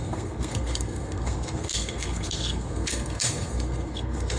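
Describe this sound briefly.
Plastic heat shrink tubing being peeled off a four-cell 18650 battery pack by hand.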